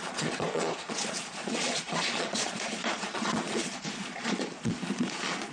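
Nylon fabric and webbing rustling and scraping as a strap is worked through MOLLE loops on a soft luggage bag, with irregular soft clicks and scratches.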